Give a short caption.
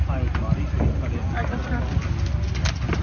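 Indistinct voices of players and spectators calling across a soccer field, over a steady low rumble.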